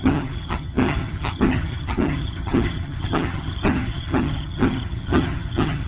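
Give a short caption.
Miniature model train running along its track.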